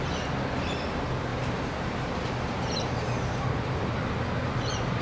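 Rainbow lorikeets chirping, short high calls coming several times and thickest near the end, over a steady rumble of distant harbour and city noise with a low hum.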